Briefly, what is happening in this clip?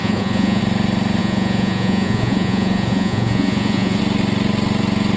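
Engine running steadily at a constant speed, powering a homemade hydraulic log splitter while logs are split.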